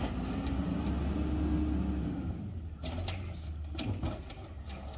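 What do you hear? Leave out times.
Engine of an LNG-powered Peterbilt 320 garbage truck running, its revs rising and falling.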